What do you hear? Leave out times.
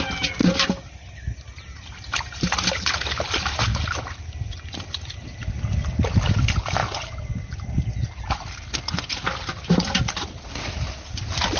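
Hands splashing and sloshing in shallow muddy water and mud while groping for catfish, with irregular sharp splashes and smacks.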